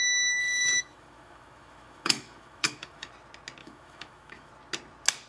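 Keypad sounding one steady, high beep of about a second as the entered code is accepted and the lock output is triggered. It is followed by a handful of sharp, separate clacks and knocks from the magnetic lock's metal armature plate being handled once the lock has released.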